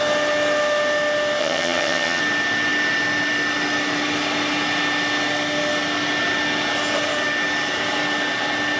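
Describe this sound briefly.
CNC nesting router cutting melamine-faced particleboard: a steady high spindle whine over a rushing noise of cutter and dust extraction, with a lower tone that comes and goes.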